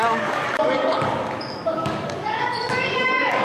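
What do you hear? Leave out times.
Basketball bouncing on a hardwood gym floor during play, with spectators' and players' voices and shouts running throughout in a reverberant gym.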